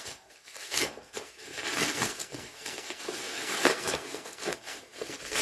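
A small box being opened by hand: packaging rustling, with scattered light clicks and scrapes.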